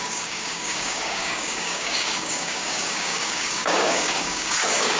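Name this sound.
sumo robot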